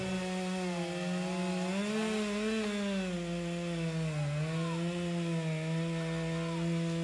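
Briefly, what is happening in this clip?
Tree-removal power equipment: a steady engine drone with two bursts of rushing noise.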